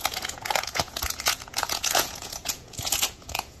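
Foil booster-pack wrapper crinkling and rustling as it is opened and handled, a run of irregular small crackles.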